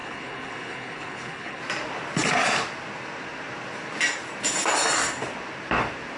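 Kitchenware being handled on a counter: a few separate clinks and clatters, loudest about two seconds in, ending in a sharp knock.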